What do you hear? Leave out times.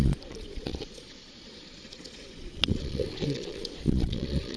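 Muffled underwater sound picked up by a camera held beneath the surface: low sloshing and rushing of water that swells and fades in irregular surges, with faint scattered clicks.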